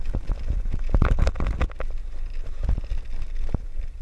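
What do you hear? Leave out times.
Wind buffeting the microphone of a camera riding on a moving bicycle, a constant heavy rumble, with frequent irregular clicks and rattles from the bicycle as it rolls over rough, cracked concrete.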